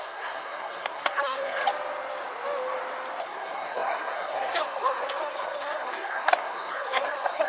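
A flock of whooper swans calling: many overlapping honking calls over a steady hiss of flock noise, with one longer call past the middle that drops in pitch at its end.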